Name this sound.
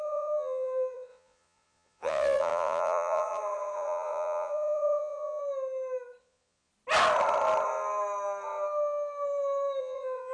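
dog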